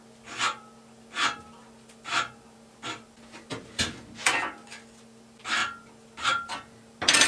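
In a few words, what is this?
angle grinder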